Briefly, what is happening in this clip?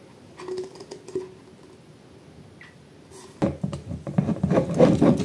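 A tint brush stirring hair dye and developer in a bowl.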